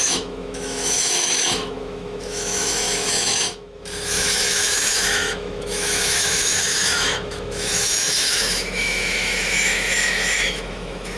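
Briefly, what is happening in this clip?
Hand turning tool cutting a spinning cocobolo stopper on a wood lathe.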